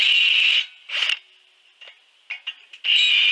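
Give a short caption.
Cordless drill driving a countersink bit into a welded steel bracket, run in short pulls of the trigger.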